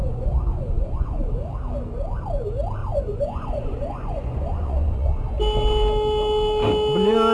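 Emergency-vehicle siren in a fast up-and-down yelp, about two sweeps a second, over low vehicle rumble. About five seconds in it gives way to a steady held tone.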